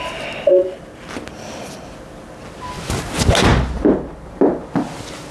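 An 8-iron strikes a golf ball off an indoor hitting mat about three and a half seconds in, one sharp impact with the ball thudding into the simulator screen. Two lighter knocks follow within about a second.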